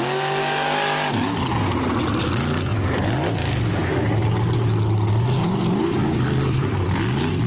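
Mud racing super truck engine running hard, its pitch climbing and dropping again and again as the throttle is worked, over a steady noisy rush.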